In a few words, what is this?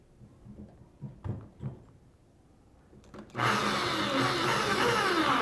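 electric drill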